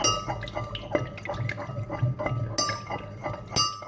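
A spoon clinking quickly and repeatedly against the sides of a glass jug while stirring a stock cube into hot water, with a few louder clinks about a quarter second in, near three seconds in and just before the end.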